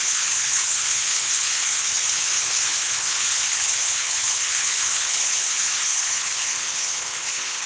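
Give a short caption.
N-scale model train running along plastic viaduct track, its wheels and motor giving a steady high hiss.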